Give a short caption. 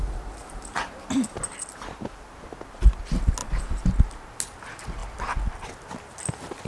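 Irregular crunching footfalls in fresh snow from a golden retriever running and playing, with a few low thumps.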